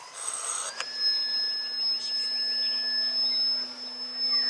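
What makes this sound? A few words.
RC plane motor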